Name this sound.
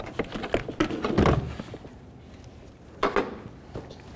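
electric ratchet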